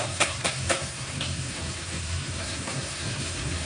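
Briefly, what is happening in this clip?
Thin strips of meat sizzling in a frying pan as a wooden spatula stirs them, with a steady low hum underneath.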